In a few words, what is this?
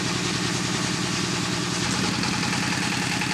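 engine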